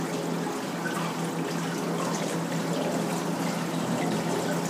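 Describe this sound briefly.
Water trickling into the Durso standpipe drain of a reef aquarium's Bean Animal overflow box as the box refills after the return pump restarts, with faint scattered drips. A steady low hum sits underneath.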